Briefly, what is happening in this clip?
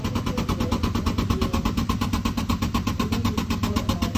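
Air-driven hydraulic foot pump running with rapid, even pulsing as it pressurises a tube-plugging hydraulic ram.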